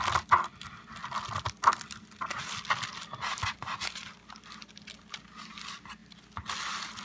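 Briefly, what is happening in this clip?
Plastic bubble wrap crinkling and crackling as it is handled and cut with scissors.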